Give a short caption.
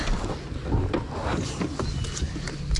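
Electric trolling motor humming steadily, holding the boat in place on spot-lock. Scattered light clicks and knocks come from a crappie being unhooked from a jig.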